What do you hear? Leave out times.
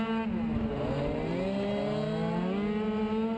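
Tuned 70 cc two-stroke engine of a Kymco Super 9 race scooter at racing speed, heard on board.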